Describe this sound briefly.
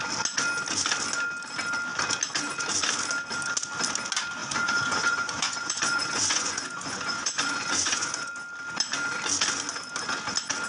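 Hex-nut tapping machine running, a steady high whine that comes and goes over continuous metallic clatter and clicking.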